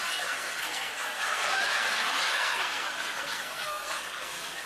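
Theatre audience laughing, the laughter swelling to its loudest about two seconds in and then ebbing.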